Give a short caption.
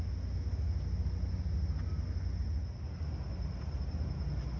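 Insects trilling in a steady, high, unbroken chorus over a continuous low rumble.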